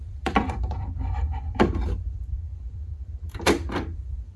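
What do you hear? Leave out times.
Light mechanical clicks and knocks from a JVC QL-F320 direct-drive turntable.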